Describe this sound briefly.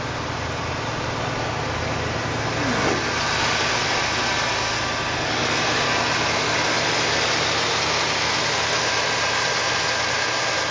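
Small-block Chevy V8 idling under an open hood while its ignition timing is nudged up at the distributor.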